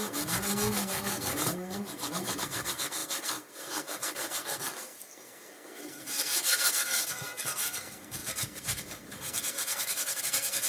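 Red Scotch-Brite abrasive pad scrubbed in quick back-and-forth strokes over the finned cast aluminium sump of a Kawasaki Z1000J engine, taking off residual paint and grime to key the surface for paint. There is a brief pause about halfway through.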